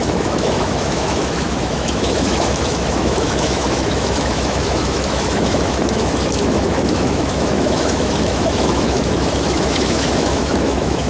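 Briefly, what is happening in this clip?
Rushing, churning water of a container ship's wake surging along a concrete riverbank, a steady noise with no engine tone standing out.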